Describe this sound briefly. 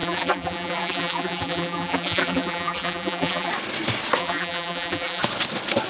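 Rolling pin rolling brioche dough flat on a wooden board, with irregular soft knocks and clicks as the pin and hands work the dough.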